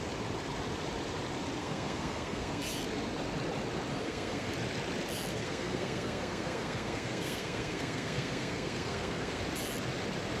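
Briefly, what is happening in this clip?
Mountain stream rushing over rocks and small cascades: a steady, loud rush of white water close by.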